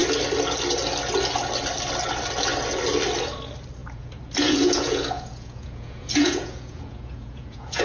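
Toilet flushing: a rush of water with a steady hum in it for about four seconds, followed by three shorter bursts of sound.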